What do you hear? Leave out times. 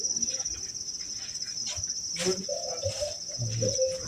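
Insects chirring in a steady, high-pitched trill.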